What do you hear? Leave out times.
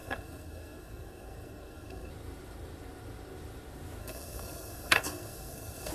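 A few light metal clicks and taps as a punch-and-die set and thin shim stock are handled and lined up.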